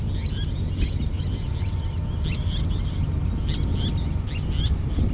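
Birds calling with short, high chirps, about two a second, over a steady low rumble.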